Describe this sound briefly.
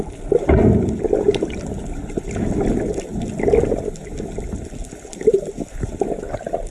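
Muffled water sloshing and gurgling heard through an underwater camera housing, in irregular surges.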